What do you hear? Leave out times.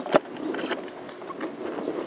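Plastic lens of a 1986 Chevrolet Caprice's dome light being worked loose and pulled off by hand. It makes irregular small clicks, taps and scrapes.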